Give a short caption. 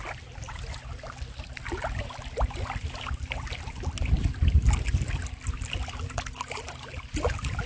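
Small lake waves lapping and splashing irregularly against a stony shore in the shallows.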